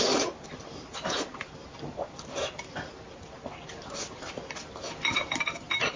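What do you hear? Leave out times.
Chopsticks clicking and scraping irregularly against a small glass bowl as rice and food are shovelled from it, with a few brief ringing clinks of the glass.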